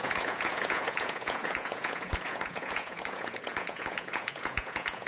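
Small audience clapping in a room: dense applause of many hands, easing off slightly near the end.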